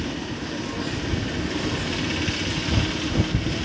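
A vehicle's engine runs while driving along a road, with a steady rumble and a few louder low thumps near the end.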